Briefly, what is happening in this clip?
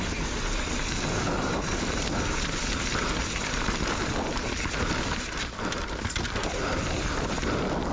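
Mountain bike ridden hard down a rough enduro trail: tyres and frame clattering over dirt and rock in a dense run of knocks, under a constant rush of wind on the microphone.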